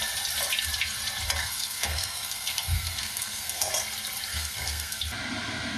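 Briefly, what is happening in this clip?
Freshly double-fried Korean fried chicken crackling on a wire rack, a dense hiss of tiny pops.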